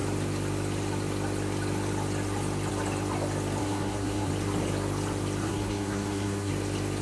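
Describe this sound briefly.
Reef aquarium's water circulation: a steady trickle and splash of moving water, over a low, unchanging electric hum from the tank's pumps.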